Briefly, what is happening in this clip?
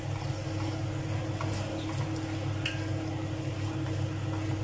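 Shredded salt cod and onions sizzling in a frying pan, stirred with a wooden spatula that scrapes and taps the pan a few times, over a steady low hum.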